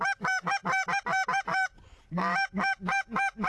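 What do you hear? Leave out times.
A hunter calling geese.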